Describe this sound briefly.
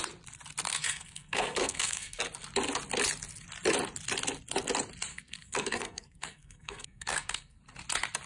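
Thin dry soap plates snapped and crumbled between the fingers: a dense, irregular run of crisp cracks and crunches.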